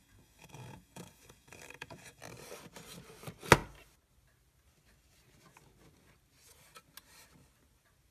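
Hands handling a wooden equipment case: rubbing and scraping against wood with small clicks, and one sharp knock a little under three and a half seconds in. After the knock the sound goes faint.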